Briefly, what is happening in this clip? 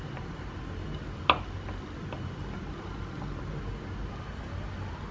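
Kitchen knife cutting a block of Comté cheese into cubes, its blade knocking on a wooden cutting board.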